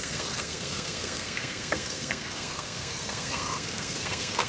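Kitchen tap running into a stainless steel sink while a piping bag is rinsed out under the stream, washing the icing out. A few light knocks and clicks come through over the steady splashing.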